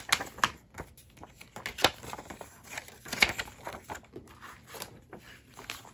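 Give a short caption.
Hands handling a plastic Blu-ray keep case and its paper insert: clicks and snaps of the plastic case and rustling of paper.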